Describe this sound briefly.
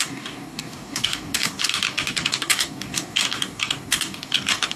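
HyperX Alloy Origins Core mechanical keyboard with HyperX Aqua tactile switches being typed on, full words in quick runs of key clicks with short pauses.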